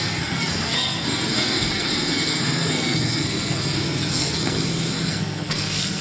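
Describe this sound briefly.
Marinated chicken frying in oil in a pressure cooker pot, sizzling steadily over a low hum.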